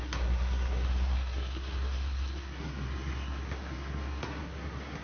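Diesel engine of a Hino 500 LPG tanker truck running with a deep, steady rumble as it crosses, loudest in the first second or so and then easing off, with a few sharp clicks.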